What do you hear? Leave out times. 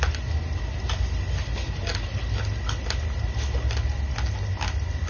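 Raw red rice being chewed.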